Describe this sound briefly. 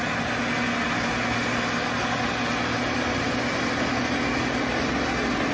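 Heavy diesel trucks on a road.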